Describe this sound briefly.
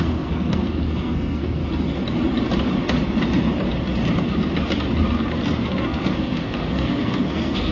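A model freight train of tank wagons rolling past on model track: a steady rumble with many irregular light clicks of the wheels over the rail joints.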